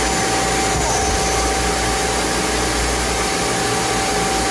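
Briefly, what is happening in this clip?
Doosan Lynx 2100LB CNC lathe running with its spindle and empty 3-jaw hydraulic chuck spinning: a steady machine hum with a constant whine.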